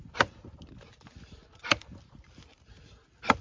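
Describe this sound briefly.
Axe chopping into a felled tree trunk.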